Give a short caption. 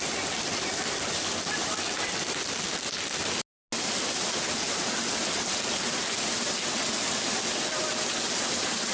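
Steady heavy rain falling, an even continuous hiss, cut by two momentary silent gaps.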